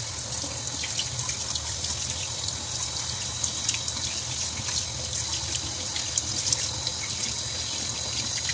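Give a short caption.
Thin stream of tap water running into a stainless steel sink and splashing over sea cucumbers being scraped clean with a knife, with faint ticks throughout.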